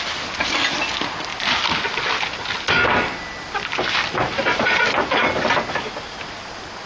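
Cardboard rustling as a steel crane post is drawn out of its box, then one heavy thud a little over two and a half seconds in as the post's steel base is set down on the wooden truck bed. After that comes a run of crinkling and tearing as packing wrap is pulled off the post.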